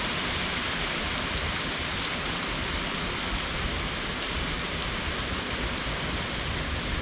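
Steady, even background hiss with a few faint ticks.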